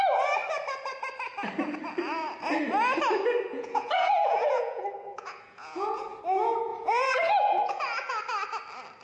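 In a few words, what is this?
baby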